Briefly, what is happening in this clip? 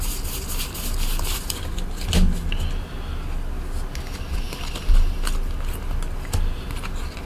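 Baseball trading cards being flipped through by hand, one card sliding off the stack after another in a quick, continuous run of soft scrapes and clicks, with a few louder clicks now and then.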